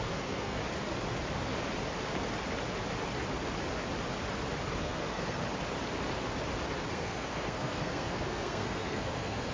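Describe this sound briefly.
Large waterfall rushing down stepped rock ledges: a steady, unbroken wash of falling water.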